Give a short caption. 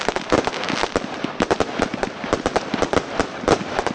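Aerial fireworks going off in a rapid, unbroken string of bangs and crackles, densely overlapping throughout.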